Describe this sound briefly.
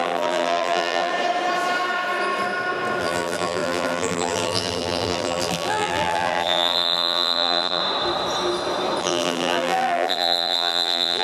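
Indoor futsal play echoing in a large sports hall: the ball being kicked and bouncing on the hard court, players' shoes squeaking in many short high chirps, and shouted calls between players.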